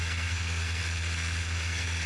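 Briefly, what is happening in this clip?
Piper Warrior's four-cylinder Lycoming engine and propeller running steadily on approach to land, a deep drone with a constant rush of air over the wing-mounted microphone.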